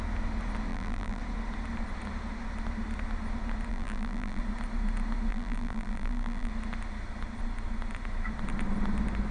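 Mooney M20E Super 21's four-cylinder engine and propeller running at low landing power, heard as a steady low drone inside the cockpit through the landing flare and a smooth touchdown.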